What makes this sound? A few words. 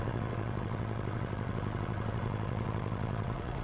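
tractor engine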